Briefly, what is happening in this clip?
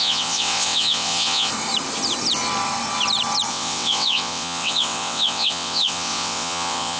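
A brood of young chicks and a duckling peeping.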